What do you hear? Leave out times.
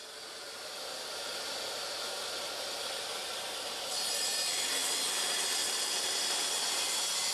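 Plunge-cut track saw running on a guide rail, ripping through a thick live oak slab.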